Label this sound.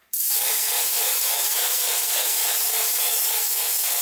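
paint sprayer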